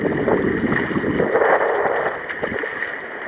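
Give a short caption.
Choppy sea water sloshing and splashing around a sea kayak as it is paddled through rough water.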